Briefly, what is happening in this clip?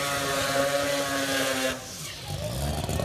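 Drag race car engines at high revs: one engine runs steadily.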